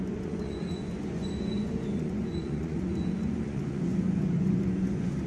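Steady low mechanical hum, with a faint high thin whine coming and going in the first few seconds.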